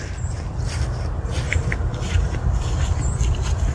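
Low steady outdoor rumble with faint footsteps on grass and a couple of light ticks about halfway through.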